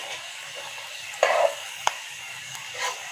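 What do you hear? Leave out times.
Egg-filled onion rings sizzling in shallow oil in a nonstick frying pan.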